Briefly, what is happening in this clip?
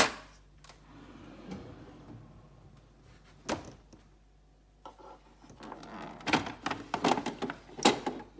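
Plastic clicks, knocks and rattling as the bean hopper and the removable water tank of an AEG built-in coffee machine are handled and slotted back into place.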